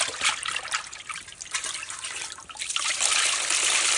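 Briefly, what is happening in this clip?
Water splashing in a metal basin as a whole raw chicken is washed by hand.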